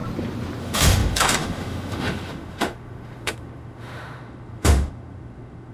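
A door being handled and shut: a loud thump about a second in, a few lighter knocks and clicks, then a heavy thud about five seconds in.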